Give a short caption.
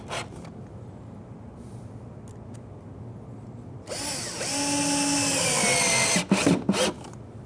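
Cordless drill pre-drilling screw holes in the corners of a wooden drawer box: two runs of motor whine.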